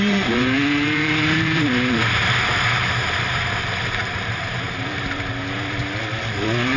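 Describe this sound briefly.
Motorcycle engine under hard acceleration, its revs climbing and dropping back in steps as it shifts up through the gears in three pulls.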